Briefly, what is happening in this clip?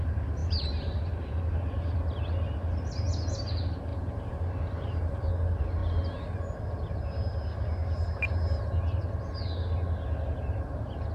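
Songbirds chirping and calling on and off over a steady low rumble.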